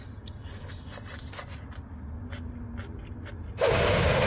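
Light clicks and scrapes of a spoon scooping rice. About four seconds in, the loud steady noise of an airplane engine cuts in suddenly and takes over.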